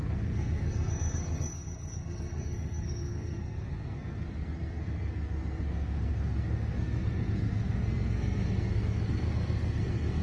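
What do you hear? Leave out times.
Diesel freight locomotive passing with its engine running loudly.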